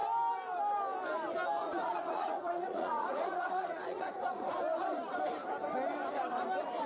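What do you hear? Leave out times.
A large crowd of men's voices, many talking and calling out at once over one another, a steady dense babble with no single voice standing out.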